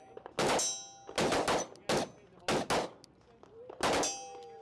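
A compact .45 pistol with a ported barrel fired about six times at an unhurried, uneven pace. Thin ringing tones follow some of the shots, typical of steel targets being hit.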